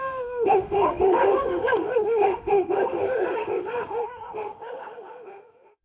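A dog howling and whining in one long wavering cry, its pitch warbling rapidly up and down. It fades a little and cuts off about six seconds in.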